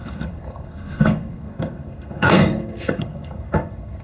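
A few knocks and thumps as a steel wheel with its tyre is handled and seated onto the hub studs, the loudest about halfway through with a brief metallic ring.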